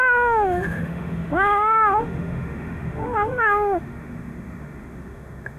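Kitten meowing three times, each meow under a second long; the third wavers up and down in pitch.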